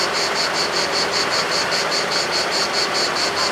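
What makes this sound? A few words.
crossing bell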